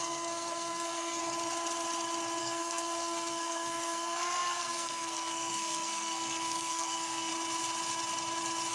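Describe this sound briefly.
CD Doctor disc repair machine running its cleaning cycle: a click as it starts.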